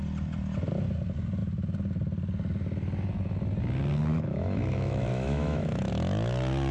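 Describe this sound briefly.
Sport ATV engines revving hard on sand-dune climbs, the pitch rising and falling with throttle and gear changes. The sound changes abruptly a few times.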